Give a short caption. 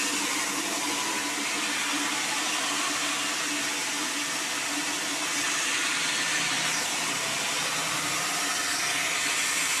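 Steady machine noise, likely sawmill equipment running: an even hiss with a faint low hum under it, with no distinct strokes or cuts.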